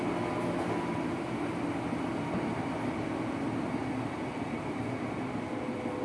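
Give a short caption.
Running sound inside a JR 205 series electric commuter train's motor car: a steady rumble of wheels and traction gear, with the traction motors' whine sliding slowly down in pitch as the train slows.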